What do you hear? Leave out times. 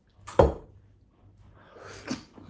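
Wet mouth sounds of eating ripe mango by hand: slurping and sucking soft flesh off peeled strips, with smacking lips, in several separate bursts.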